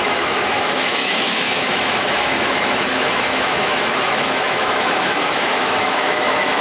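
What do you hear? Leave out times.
Steady machine-shop din from rows of running CNC lathes: an even hiss with faint steady whines over a low hum.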